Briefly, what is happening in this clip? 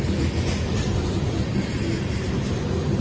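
Covered hopper cars of a freight train rolling past close by.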